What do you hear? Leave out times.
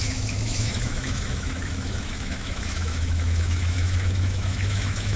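Water rushing and washing along the hull of a large river tanker passing close by, over a steady low rumble from the ship's engines.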